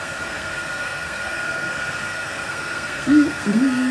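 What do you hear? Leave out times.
Stampin' Up! embossing heat tool blowing hot air steadily, with a thin high whine over the rush of air, melting white embossing powder on cardstock.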